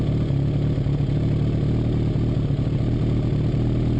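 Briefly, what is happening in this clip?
Kawasaki ZX-10's inline-four engine idling steadily, heard loud and close from a camera mounted on the bike's tail.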